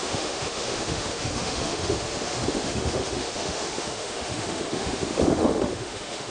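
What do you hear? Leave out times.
Waterfall and rocky cascading stream rushing steadily, with a few brief gusts of wind on the microphone.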